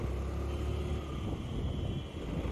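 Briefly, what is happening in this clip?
Motorcycle riding along a road, its engine running under a steady low rumble of wind on the microphone.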